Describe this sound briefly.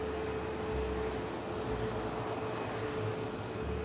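Jet engines of a Rolls-Royce Boeing 747-200 flying testbed running steadily as the jet rolls on the ground: RB211 engines with a Trent 1000 test engine.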